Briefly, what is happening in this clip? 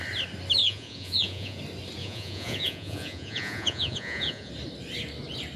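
Young chickens peeping.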